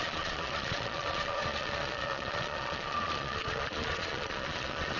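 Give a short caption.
BMW motorcycle engine running at steady highway speed, its note drifting a little with the throttle, under loud steady wind and wet-road noise on the bike-mounted microphone.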